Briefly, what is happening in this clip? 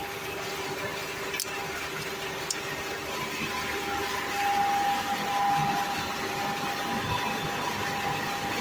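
A 5 hp capacitor-less single-phase induction motor running steadily just after being switched on at its starter: a continuous even hum with steady whine tones.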